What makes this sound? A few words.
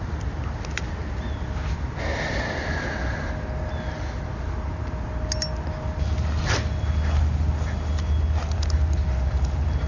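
fishing reel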